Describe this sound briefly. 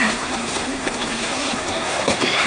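Young pigeon squabs squeaking as they are picked up by hand, short high chirps coming in little groups, with some wing flapping and rustling.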